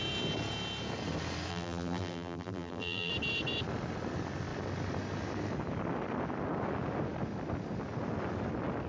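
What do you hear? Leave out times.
Motorcycle riding along a road: the engine runs under a heavy rush of wind noise on the microphone.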